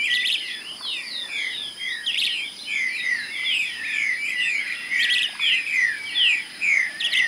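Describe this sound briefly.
A dense chorus of small birds chirping and twittering, fading in and growing louder, over a steady thin high-pitched tone.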